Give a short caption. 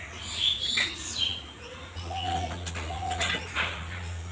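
Birds chirping and calling with short repeated whistled chirps.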